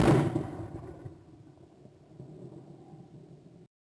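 A single shotgun shot at a flying skeet clay target about a tenth of a second in, its report dying away over about a second. Low steady background noise follows and cuts off near the end.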